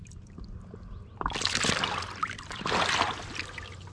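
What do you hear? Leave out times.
River water sloshing and pouring through a mesh gravel sifter as it is shaken and dipped.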